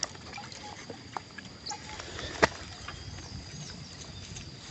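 Freshly caught traíras being handled and flopping on gravel and plastic: a few sharp taps and knocks, the loudest about two and a half seconds in, over a faint steady high-pitched tone.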